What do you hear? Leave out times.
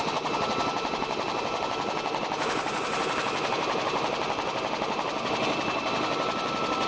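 Bell 47 helicopter in flight, heard from inside the cabin: the piston engine and main rotor run steadily with rapid, even beating, and a steady high whine runs through it.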